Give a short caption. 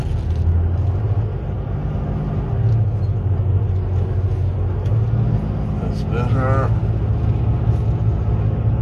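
Lorry's diesel engine running under the cab as the truck manoeuvres slowly, its note rising and falling with the throttle.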